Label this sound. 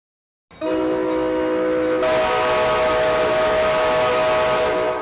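train horn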